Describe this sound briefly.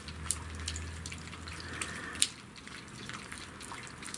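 The priming flame of an LSO 618/619 gasoline camping stove burning freely around the burner.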